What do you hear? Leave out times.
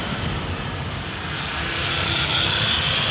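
Model train running on a layout.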